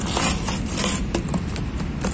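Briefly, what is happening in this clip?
A pit bull-type dog gnawing and biting at the rim of an old rubber car tyre: irregular clicks and scraping.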